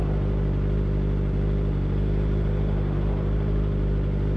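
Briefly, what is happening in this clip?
Kawasaki Ninja ZX-25R's 250 cc inline-four engine running at a steady speed while the motorcycle cruises, heard from the rider's seat, its note holding one pitch throughout.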